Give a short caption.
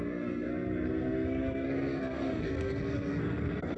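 KTM RC sport bike's single-cylinder engine heard from the rider's seat, accelerating up through the gears.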